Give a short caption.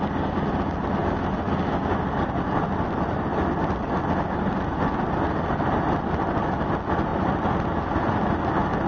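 Steady road noise inside a car at highway speed: tyres on the road and wind rushing past the cabin, unchanging throughout.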